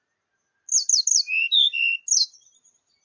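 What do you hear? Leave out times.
Brown-chested jungle flycatcher (sikatan rimba dada coklat) singing in short bursts of rapid, high twittering notes.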